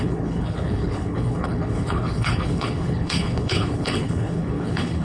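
Scattered light, sharp clicks and taps, about a dozen at uneven spacing, as a knife cuts through rolled phyllo baklava and touches the glass baking dish. A faint steady hum lies underneath.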